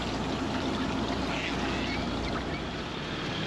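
Catamaran's engine running steadily under way, a low hum under an even wash of water noise.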